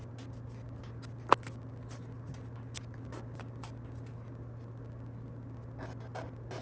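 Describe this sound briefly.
Felt-tip marker drawing on kraft paper: a run of short scratchy strokes over a steady low hum.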